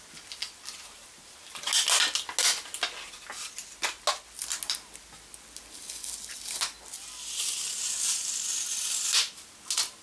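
Plastic wrap and tape being peeled and torn off a lithium-polymer battery pack: irregular crackles and sharp snaps, with a longer tearing rip in the last few seconds that ends in two loud snaps.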